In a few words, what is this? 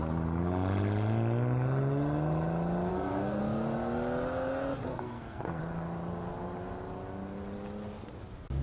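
car engine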